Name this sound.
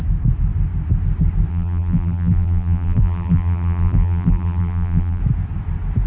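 soundtrack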